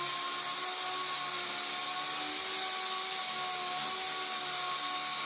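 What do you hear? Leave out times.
Air-powered random-orbital sander wet-sanding automotive paint with a 3000-grit foam disc.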